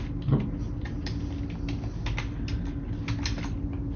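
Typing on a computer keyboard: an irregular run of keystroke clicks over a low steady hum.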